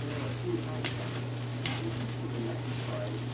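Fried rice being stir-fried in a wok, two wooden spatulas tossing and scraping it through the pan. There is a light sizzle, a few sharp clicks of the spatulas against the wok, and a steady low hum underneath.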